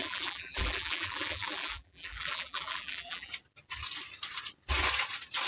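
Polythene sheet rustling and crinkling under a wooden rolling pin as dough is rolled out through the plastic, in about five back-and-forth strokes with short pauses between them.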